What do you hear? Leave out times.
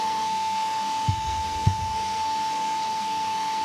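Forge air blower running: a steady high whine over a constant rush of air.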